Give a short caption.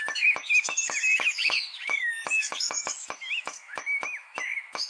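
Small birds chirping throughout over a series of sharp knocks: a few single knocks.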